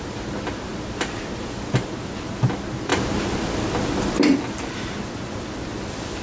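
A few light, irregular clicks from a sculpting tool working a modeling-clay head, then one loud, short cough about four seconds in.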